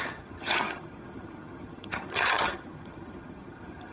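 Bench vise being tightened on a micrometer spindle wrapped in a rag: three short scraping, ratchety mechanical noises, one at the start, a fainter one under a second in, and a longer one about two and a half seconds in.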